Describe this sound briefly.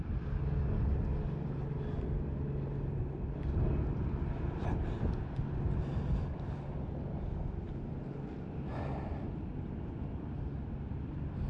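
A pickup truck's engine runs with a low, steady note as the truck drives past on the pier.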